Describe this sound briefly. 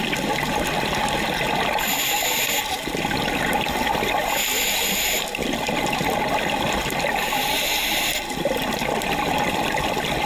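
Scuba diver breathing through a regulator underwater. Each breath is a short hiss on the inhale.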